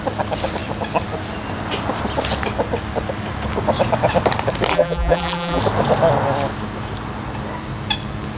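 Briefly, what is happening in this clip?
Guinea fowl calling in two runs of rapid, repeated clucks.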